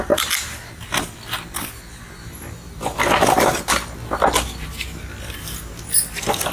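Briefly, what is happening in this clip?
Sticks of firewood knocking and scraping as they are laid onto a newly lit charcoal fire in a pit hearth, in a series of short sharp clatters.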